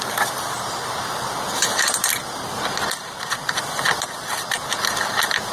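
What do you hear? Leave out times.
Irregular light metal clicks and clinks of steel bolt-and-nut hardware being handled and fitted as a mill rail bracket is bolted to a wooden rail.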